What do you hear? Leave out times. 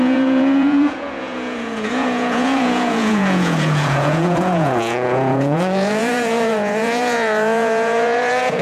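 F2000-class front-wheel-drive rally cars racing past one after another, each engine revving hard. The pitch climbs and drops over and over with gear changes and lifts for the bends. The sound switches abruptly from one car to the next a few times.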